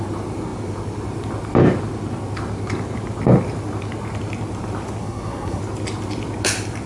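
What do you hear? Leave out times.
Puppy eating dry kibble from a bowl on a wooden floor: small crunching and clicking bites.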